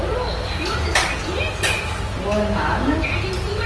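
People talking, with two sharp clicks a little over a second in and just before the two-second mark.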